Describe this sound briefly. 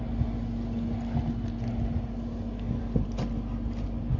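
A few faint, soft knocks and rustles as raw chicken pieces are handled and laid in a pan, over a steady low hum.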